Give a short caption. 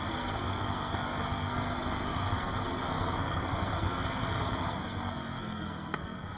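Racing kart engine heard from the driver's seat, pulling at speed with its note climbing steadily, holding high.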